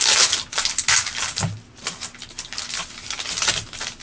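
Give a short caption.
Foil wrapper of a Topps Tier One baseball card pack crinkling and tearing as it is pulled open by hand. It comes as a series of short rustles.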